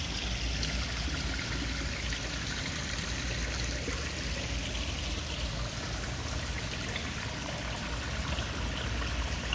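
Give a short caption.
Small garden waterfall spilling over stones into a goldfish pond: a steady trickling, splashing flow of water.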